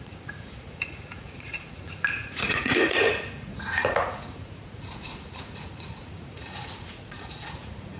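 Hard objects clinking and knocking with short ringing tones, loudest in a cluster about two and a half seconds in, as a yellow container is handled over a glass dish. Lighter clicks and scrapes follow as its metal-rimmed top is twisted.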